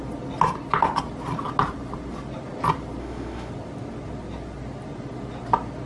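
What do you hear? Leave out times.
Light knocks and clicks of small parts handled on a tabletop: a metal air-variable tuning capacitor set down on a thin plywood base, shifted about and picked up. The clicks come singly and in short clusters.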